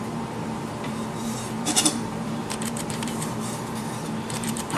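Chef's knife cutting through puff pastry sheets and knocking lightly on a wooden cutting board: a few soft taps and scrapes, the clearest about two seconds in. A steady low hum runs underneath.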